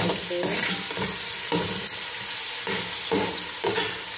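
Diced onion, carrot and green pepper sizzling in a large aluminium pot as a metal ladle stirs them, the ladle scraping and knocking against the pot about six times over a steady frying hiss.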